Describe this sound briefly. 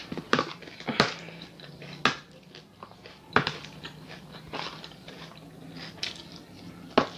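Close-miked eating sounds: a metal spoon scraping and clicking against a plastic plate while rice, beans and lettuce salad are scooped up and chewed. The clicks are irregular.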